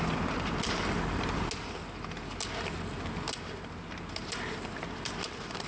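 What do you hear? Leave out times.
Roller skis rolling on asphalt, with sharp clicks of ski-pole tips striking the pavement as two skiers skate.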